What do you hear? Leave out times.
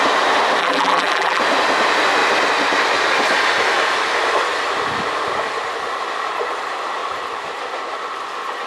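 WCAM-1 electric locomotive passing at speed, its traction-motor blowers whining.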